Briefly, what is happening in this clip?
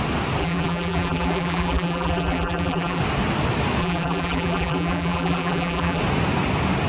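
Rain falling steadily: an even, unbroken hiss with no let-up.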